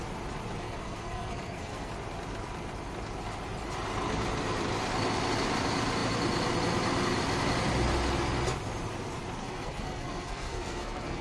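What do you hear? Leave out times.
Caterpillar 3406 inline-six diesel of a 1994 Ford L9000 truck running under way, heard from the cab.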